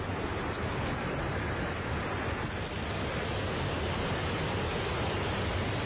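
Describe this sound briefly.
Storm-force cyclone wind with heavy driving rain.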